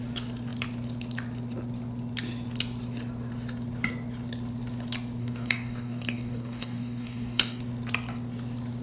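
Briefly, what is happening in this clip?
Close-miked chewing and eating of red snapper and sautéed cabbage, with scattered sharp clicks, over a steady low electrical hum.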